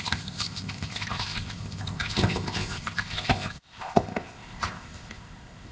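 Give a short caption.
Tap water running into a stainless-steel kitchen sink and splashing in a metal bowl as tomatoes are rubbed clean by hand.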